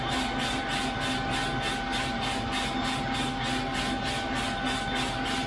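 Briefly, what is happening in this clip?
Loring 15k Falcon coffee roaster running mid-roast.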